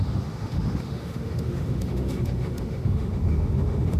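Car driving slowly along a road: a steady low rumble of tyres and engine.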